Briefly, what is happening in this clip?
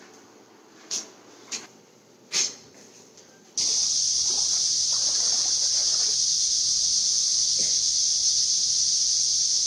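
A few short sharp taps in a quiet room.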